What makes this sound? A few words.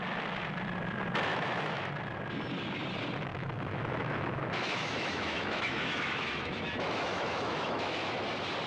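tornado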